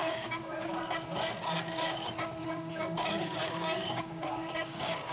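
Stepper motors of a homemade Arduino-controlled pen plotter running: a steady whine under a scraping, rattling noise from the moving arm mechanism that swells and fades every second or so.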